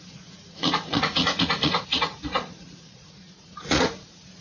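Keys pressed on a Commodore VIC-20's mechanical keyboard: a single key click, then a fast run of about a dozen clicks as a row of dashes is typed, then one more click near the end.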